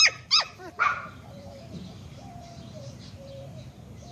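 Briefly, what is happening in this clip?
Chihuahua puppy barking in short, high-pitched yaps, some alone and some in quick runs of three or four.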